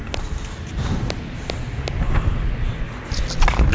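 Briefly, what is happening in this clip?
Footsteps on a hard tennis court with a few light clicks.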